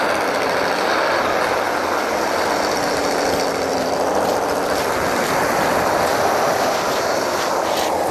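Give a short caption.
Tamiya Monster Beetle radio-controlled truck driving on beach sand, its electric drive buzzing and wavering in pitch as it speeds up and slows, over steady surf and wind noise.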